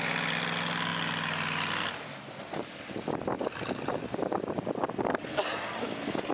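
Truck engine running loud and steady under load during a tow-strap pull of a pickup stuck in mud; it drops away abruptly about one and a half seconds in. After that, wind gusts buffet the microphone.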